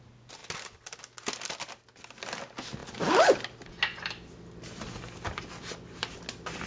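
Zipper on a soft insulated lunch bag being pulled open, among rustles and clicks of the bag being handled. The loudest zip is about three seconds in, with another shorter one near the end.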